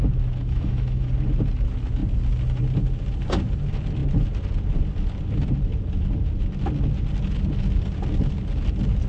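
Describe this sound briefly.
Rain falling on a car's roof and windshield, heard from inside the car over a steady low rumble, with many small taps of drops.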